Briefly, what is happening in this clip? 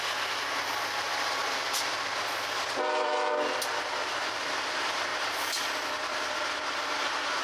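Freight trains with diesel locomotives passing on the rails, with a steady rolling rumble, and their multi-chime air horns sounding.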